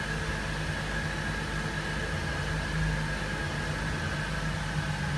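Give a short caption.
Steady mechanical running, a low hum with a thin high whine, from machinery at a chassis dyno just after a full-power run.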